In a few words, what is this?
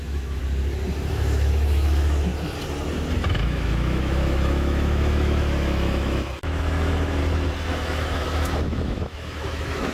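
scooter engine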